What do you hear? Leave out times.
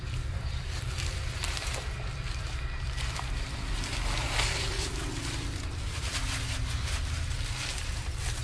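Wind buffeting an outdoor microphone.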